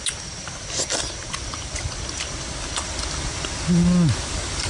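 A person chewing a mouthful of boiled egg, with soft wet mouth clicks, then a short low "mm" hum about four seconds in that falls in pitch.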